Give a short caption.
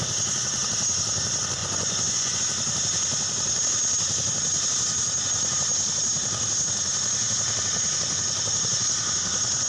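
Boeing CH-47 Chinook tandem-rotor helicopter running on the ground with its rotors turning: its twin turbine engines give a steady high whine over the constant rotor and engine noise.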